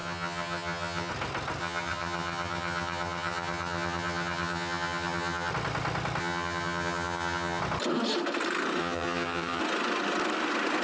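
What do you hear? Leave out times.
Tractor engine running.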